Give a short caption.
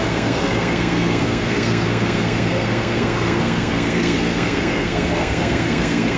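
Steady low hum of electric commuter trains standing at the platforms, with a murmur of passengers' voices over it.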